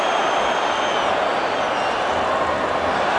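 Stadium crowd noise: a steady hum of a large football crowd. A faint high whistle sits over it from about half a second to a second in.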